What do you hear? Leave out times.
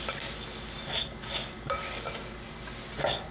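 Silicone spatula stirring shredded cheese into buttered panko crumbs in a glass mixing bowl: faint, irregular scraping and light taps against the glass.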